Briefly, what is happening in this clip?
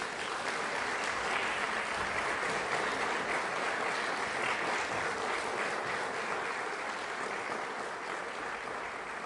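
Concert audience applauding.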